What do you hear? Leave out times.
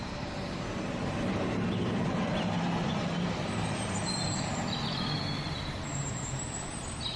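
Outdoor nature ambience: scattered bird chirps over a steady background hiss, with a few short frog calls.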